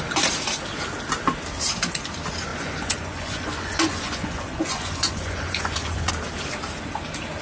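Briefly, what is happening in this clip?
Eating at metal plates: scattered soft clicks and taps of fingers and a spoon against the plates.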